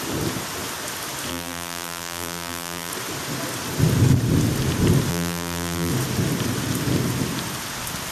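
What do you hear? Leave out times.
Steady rain with distant thunder.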